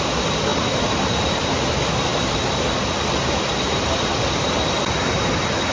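Small waterfall pouring onto a man sitting beneath it and splashing into a rocky pool: a steady, even rush of falling water.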